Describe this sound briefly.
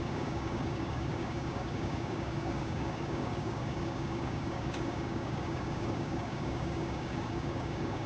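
Kenmore Ultra Fabric Care top-load washing machine running with a steady motor hum and whir that holds constant throughout.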